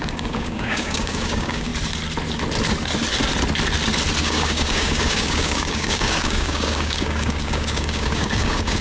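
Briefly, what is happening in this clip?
Ibis Ripmo V2 full-suspension mountain bike riding over rocky singletrack: tyres crunching and the bike rattling and clattering with many small knocks, over a steady low rumble.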